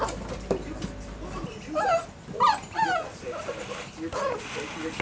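Young puppies whining and yelping: a handful of short, high calls, each falling in pitch.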